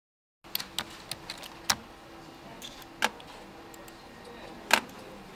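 Silence, then a steady low room hum with scattered sharp clicks of a computer keyboard being typed on. The clicks are irregular, a few at a time, with the loudest about two, three and five seconds in.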